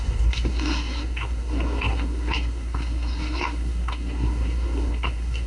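A person chewing a mouthful of crumbly steamed suet pudding, faint, with scattered soft clicks of the mouth.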